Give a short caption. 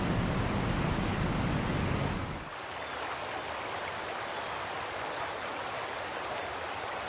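Heavy rain pouring down steadily.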